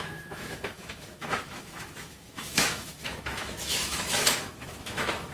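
Sheets of paper rustling as they are handled and turned over, in several short bursts.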